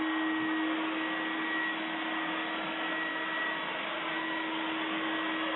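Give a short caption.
Vacuum cleaner running steadily through its hose, a constant whine over a rushing of air.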